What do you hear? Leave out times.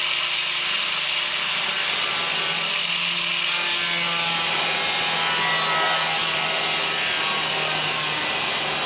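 Angle grinder with a cut-off disc cutting through sheet-metal ductwork: a loud, harsh grinding screech whose pitch wavers as the disc bites.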